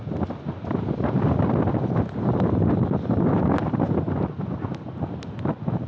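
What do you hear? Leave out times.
Wind buffeting the microphone, rising and falling in gusts.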